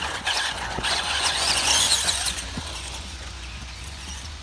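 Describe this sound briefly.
Tamiya Super Storm Dragon electric RC off-road buggy, run on a Sport-Tuned brushed motor, driving over a dirt track. Its tyres scrabble through loose dirt along with drivetrain whir.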